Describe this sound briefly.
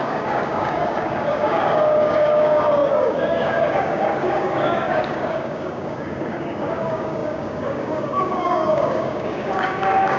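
Several men shouting and calling out over one another during running drills, with no clear words. Players' running footsteps sound underneath.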